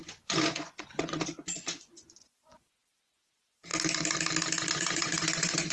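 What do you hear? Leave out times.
Clockwork spring motor of a wind-up walking chicken toy, its fluffy cover removed, running on a wooden table.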